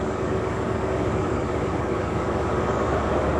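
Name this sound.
diesel train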